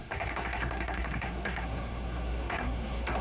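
Typing on a computer keyboard: a quick run of keystrokes for about two seconds, then a few shorter bursts, over a steady low hum.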